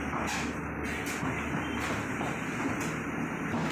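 PVC accordion folding door being slid open, its panels clicking and knocking as they fold together, with a louder knock near the end.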